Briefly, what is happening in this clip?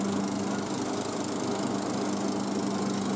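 Cub Cadet riding mower's 17 hp single-cylinder Briggs & Stratton engine running steadily under load while mowing, an even drone with no popping or misfires.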